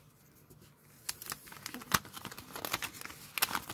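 Foil booster-pack wrapper crinkling as it is handled, in scattered sharp crackles that start about a second in.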